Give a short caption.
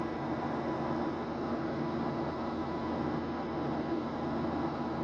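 Steady jet airliner cabin noise: the engines' drone and the rush of air heard from a window seat over the wing.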